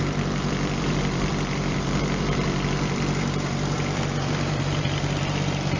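Kubota D722 three-cylinder diesel idling steadily, run up to temperature with fresh coolant to build pressure in the cooling system for a leak check.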